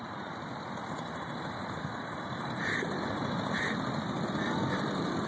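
Small engine of a motorized chopper bicycle running and growing steadily louder as the bike comes closer, with two short bright blips about a second apart midway.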